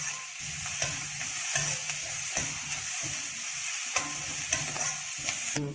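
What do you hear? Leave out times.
Chopped onions and green chillies sizzling in hot oil in an aluminium kadai while a perforated metal ladle stirs them, scraping and clicking against the pan.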